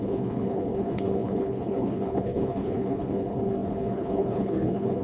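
Steady mechanical hum of a commercial kitchen's ventilation, holding a few steady tones, with a faint click about a second in.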